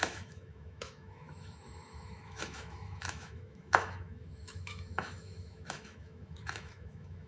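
Kitchen knife chopping red bird's eye chillies on a wooden cutting board: about a dozen irregular sharp knocks of the blade on the wood, one louder knock about halfway.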